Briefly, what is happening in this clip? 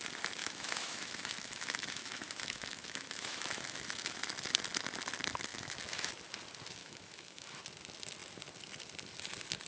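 Small fire of split dry kindling crackling as it catches, with many small snaps over a soft hiss.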